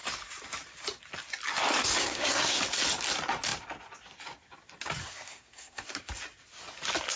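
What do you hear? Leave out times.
A cardboard LEGO box being torn open at its perforated tab and its plastic bags of bricks tipped out.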